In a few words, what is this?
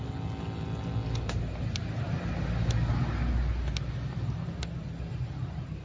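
motor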